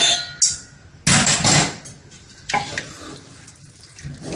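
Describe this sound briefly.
Hot water poured from a steel vessel into a pot of rice and beans.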